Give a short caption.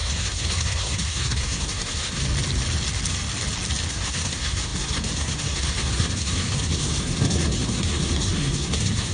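Steady rain falling on shallow floodwater: a continuous even hiss with a low rumble underneath.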